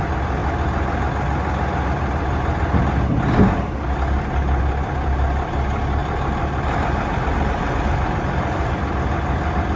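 1993 Ford LS8000F diesel dump truck engine idling steadily, with one brief clunk about three seconds in.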